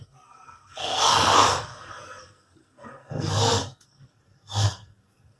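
A person breathing hard close to the microphone: three loud breaths with a rush of air. The first, about a second in, is the longest; the last, about four and a half seconds in, is short.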